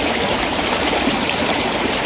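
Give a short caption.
Rain-swollen mountain stream flowing steadily over rocks.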